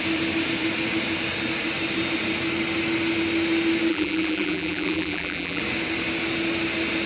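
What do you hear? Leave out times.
Several Samsung POWERbot R9350 robot vacuums running together on carpet: a steady whirring rush with a constant hum tone under it.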